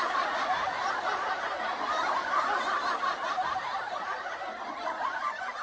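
Canned audience laughter: a laugh track of many voices laughing together, slowly fading out near the end.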